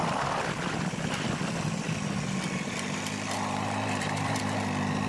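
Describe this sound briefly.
Motorcycle running under way, heard from the rider's seat, with wind and road noise.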